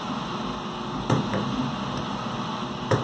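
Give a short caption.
Screwdriver turning a small machine screw into a plastic part, heard as a few sharp clicks and taps of metal on plastic.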